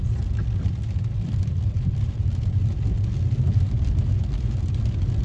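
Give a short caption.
Inside a car driving on wet roads.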